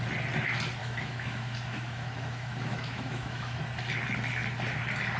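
Tap water running into a bathroom sink, a steady hiss with small swells, over a low steady hum.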